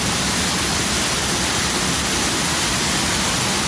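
Steady rush of a waterfall, water falling in a sheet and splashing onto the pool below.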